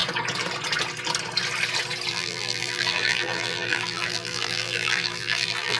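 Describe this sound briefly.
Water churning and splashing in a shallow tub of koi as a hand stirs the water and lifts the fish, over a steady rush of running water.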